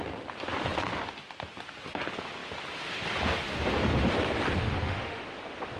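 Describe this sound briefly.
A large tropical hardwood tree falling: wood cracking and snapping as the trunk gives way.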